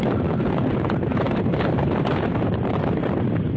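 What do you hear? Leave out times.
Loud, steady rumble with crackling from wind buffeting the microphone, mixed with the diesel engine of a Caterpillar 824H wheel dozer working.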